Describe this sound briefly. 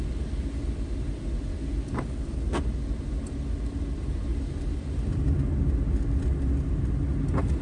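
Inside a moving car on a wet road: a steady low rumble of tyres and engine.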